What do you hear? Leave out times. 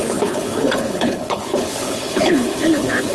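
Instant noodles sizzling on a large steel wok while a metal spatula stirs them, scraping the pan and knocking against it with several sharp clanks.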